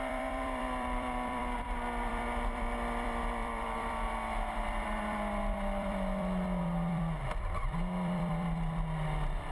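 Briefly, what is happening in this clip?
Suzuki GSX-R1000 sportbike's inline-four engine at racing speed, its pitch climbing and sagging slowly through the corners.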